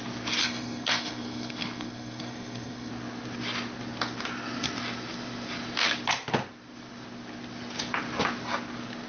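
Sharp clicks and snaps of a hand-held wire stripper/crimper being worked on wire ends and a spade terminal, scattered through the stretch with the loudest cluster a little past the middle. A steady low hum runs underneath.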